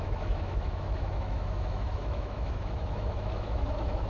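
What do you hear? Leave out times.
Boat engine running steadily with a low rumble, the boat underway on open water.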